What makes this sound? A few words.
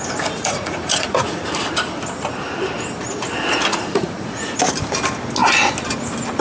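screwdriver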